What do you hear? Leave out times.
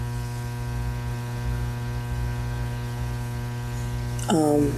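Steady electrical mains hum with many even overtones, unbroken throughout.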